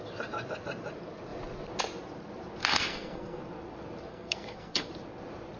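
A few sharp clicks and knocks from a Nespresso capsule coffee machine and a ceramic mug being handled on a countertop: one click about two seconds in, another with a short scrape near three seconds, and two more near five seconds.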